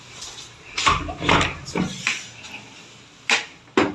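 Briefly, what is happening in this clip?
A wooden interior door being handled and opened.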